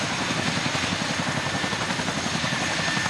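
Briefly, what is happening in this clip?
Chinook tandem-rotor helicopter running on the ground: a rapid, even rotor beat under a steady high turbine whine.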